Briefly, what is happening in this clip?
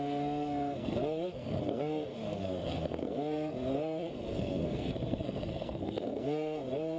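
KTM 50 dirt bike's small two-stroke single-cylinder engine revving up and easing off over and over as the throttle is worked along a twisty race trail.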